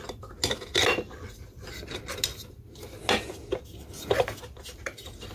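Scattered light clicks, knocks and rubbing as a muffler is handled and pressed against a two-stroke leaf blower's engine housing while its bolt holes are being lined up. The sharpest knock comes about halfway through.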